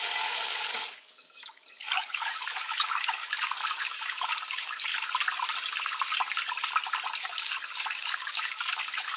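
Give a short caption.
Rice grains being swished and rubbed by hand in water in a glass bowl, a dense grainy crackle.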